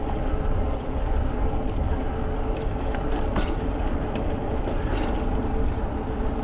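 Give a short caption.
Electric bike riding on a paved trail: a steady motor whine over low tyre and wind rumble. A few sharp clanks come from the rear rack knocking against the metal basket.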